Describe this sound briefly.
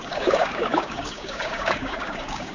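Oars dipping and splashing as a small boat is rowed across calm water.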